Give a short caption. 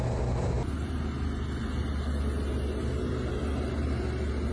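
Heavy diesel engines of earthmoving machines (excavators and a crawler bulldozer) running steadily with a deep hum.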